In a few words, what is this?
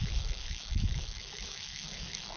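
fly reel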